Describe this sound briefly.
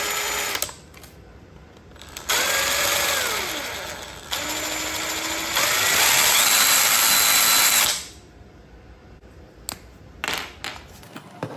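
Cordless drill spinning a freshly greased 3D-printed ABS bearing with nylon balls on a socket. The motor whine rises in pitch as the trigger is squeezed and falls back as it is eased off, over three runs.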